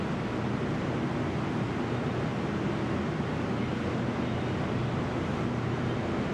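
A Westinghouse-Amrail R68 subway train rumbling through the tunnel as it approaches the station. The rumble and rail noise hold steady, with a low hum under them.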